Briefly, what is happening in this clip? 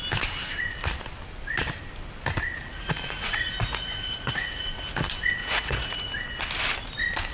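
A small hand digging tool chopping into forest soil.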